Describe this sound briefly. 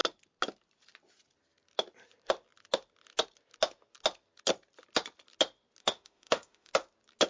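Hand axe, gripped up near its head, chipping at a sycamore blank in short strokes.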